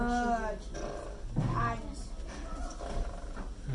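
A drawn-out vocal hesitation, a voice holding an "ummm", in the first second, then a brief low murmur about halfway through, over a steady low room hum.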